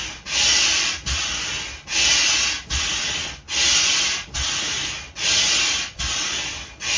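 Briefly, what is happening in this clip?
Yellow hand air pump being worked steadily, each stroke a hiss of air rushing through the hose into a vinyl inflatable dinosaur sprinkler.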